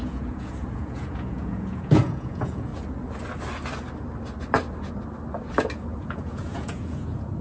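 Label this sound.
knocks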